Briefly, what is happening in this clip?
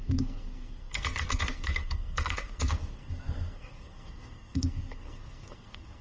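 Computer keyboard typing.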